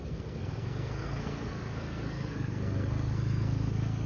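Motorbike engine passing close by on the street, its hum growing louder to a peak about three to four seconds in and then falling away.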